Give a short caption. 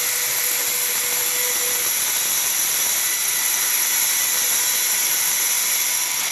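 Sawmill band saw running and ripping lengthwise through a large squared log: a steady loud hiss.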